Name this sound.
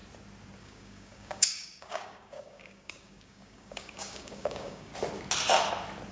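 clicker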